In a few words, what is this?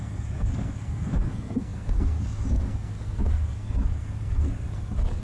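footsteps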